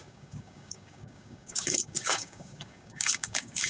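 Crinkling of the plastic wrapper on an unopened rack pack of baseball cards as it is picked up and handled, in two short bursts of crackles, about two seconds in and again near the end.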